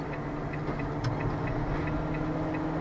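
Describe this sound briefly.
Car engine and road noise heard inside the cabin through a dashcam's built-in microphone.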